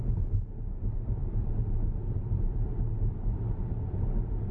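Steady low road and tyre rumble inside the cabin of a Tesla Model S moving at freeway speed, with no engine note.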